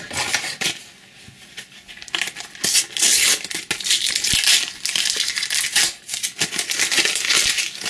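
A Panini sticker packet being torn open and crinkled in the hands, with a handful of stickers shuffled and set down: uneven dry rustling and crinkling with a few light taps.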